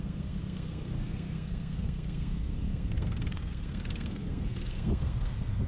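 ATV engine running as the quad is ridden around a dirt track, with wind rumbling on the microphone.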